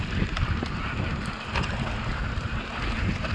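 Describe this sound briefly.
Wind rushing over the camera microphone and mountain-bike tyres rolling over a dirt trail. Scattered clicks and knocks come from the bike rattling over roots and bumps.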